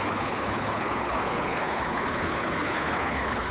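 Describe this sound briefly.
Steady noise of passing road traffic, tyres and engines.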